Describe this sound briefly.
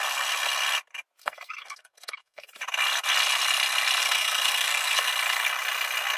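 A hand fretsaw cutting shapes out of a wooden board, a steady rasping in long stretches broken by short gaps.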